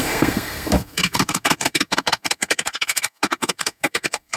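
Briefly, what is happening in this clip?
Hand tools working wood: light scratches and clicks as a knife scores veneer along a steel rule.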